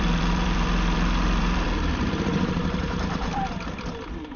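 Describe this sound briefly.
Predator 3500 inverter generator's small single-cylinder four-stroke engine running at a steady speed to warm the oil before an oil change.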